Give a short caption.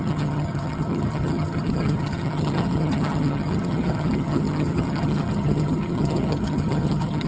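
Wind buffeting and road rumble picked up by a handlebar-mounted GoPro Hero 2 on a bicycle rolling over a paver-stone path: a loud, steady, low rumble that rises and falls without a break.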